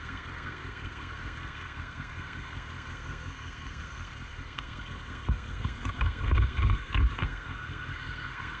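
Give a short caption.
Suzuki Bandit 1250S inline-four engine running at a low, steady cruise.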